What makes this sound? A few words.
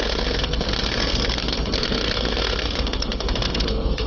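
arc welding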